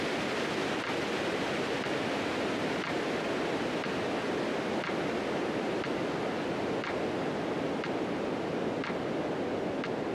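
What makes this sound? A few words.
metronome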